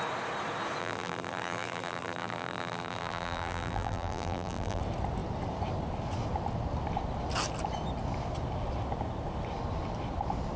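Steady outdoor background noise, with a deeper rumble joining about three seconds in.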